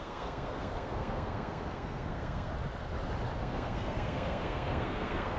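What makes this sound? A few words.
sea waves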